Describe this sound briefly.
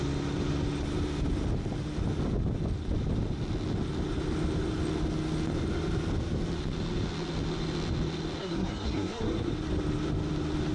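Suzuki Hayabusa's inline-four engine running under way, its pitch holding fairly steady with small rises and dips, mixed with wind and road noise at the fairing-mounted microphone.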